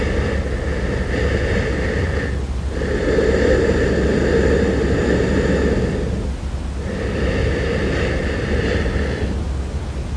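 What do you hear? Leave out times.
A person breathing slowly and audibly as if asleep, close to the microphone.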